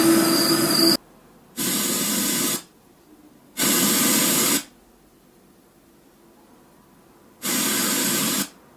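FM radio static hiss from the Kentiger V10 amplifier's radio through its speaker, coming in bursts of about a second as untuned preset channels are stepped through, with short silences between: four bursts, the first the loudest and longest.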